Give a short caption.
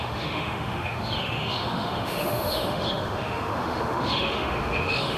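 Many small birds chirping and calling in quick, overlapping notes over a steady wash of outdoor background noise.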